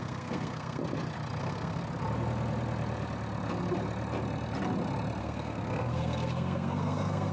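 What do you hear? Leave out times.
JCB backhoe loader's diesel engine running as the machine drives.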